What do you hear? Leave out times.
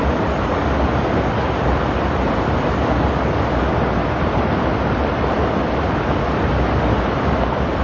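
Stream water rushing over rocks: a steady, even wash of noise with no breaks or changes.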